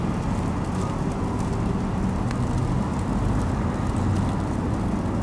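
City road traffic on a snowy night: a steady low rumble and hiss of cars moving along the road.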